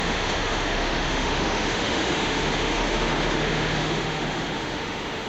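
Steady background noise with a faint low hum in the middle, slowly fading toward the end.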